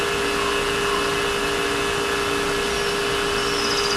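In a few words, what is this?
hum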